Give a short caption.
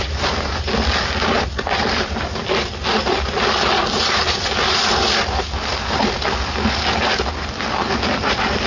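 Soaked sponges squeezed over and over by gloved hands in a thick lather of dish soap and baking soda: wet squelching and the crackle of foam bubbles popping, in an uneven run of squeezes.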